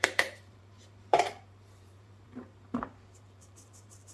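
Knocks and clicks of a flour container against a stainless steel mesh sieve as flour is tipped in for sifting: a quick run of sharp clicks, a louder knock about a second in, two softer knocks after it, then light rapid ticking near the end as the sieve is shaken.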